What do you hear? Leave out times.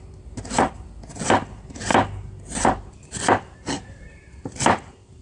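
Knife chopping vegetables on a cutting board.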